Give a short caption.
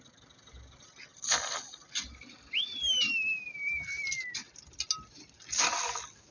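Crushed stone shovelled off a tractor trolley onto a gravel road shoulder: scattered clinks of stone.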